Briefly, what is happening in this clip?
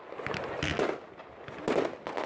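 Fireworks going off.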